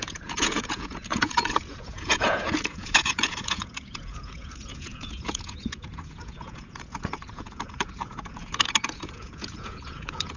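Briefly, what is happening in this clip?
Stainless steel worm-drive hose-clamp strap clicking and rattling as it is threaded into its housing and its screw is turned with a nut driver.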